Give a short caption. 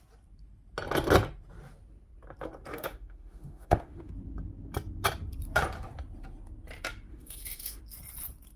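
Metal book safe disguised as a dictionary being handled and opened with its key.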